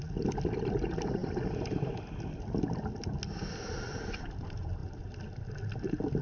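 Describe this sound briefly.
Scuba diver breathing through a regulator, heard underwater: a hiss on each inhale and a low rush of exhaled bubbles between them.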